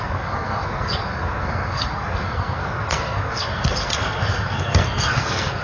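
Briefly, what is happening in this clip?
Outdoor evening ambience.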